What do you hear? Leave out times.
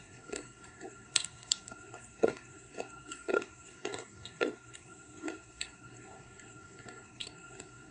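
Someone biting and chewing pieces of slate stone.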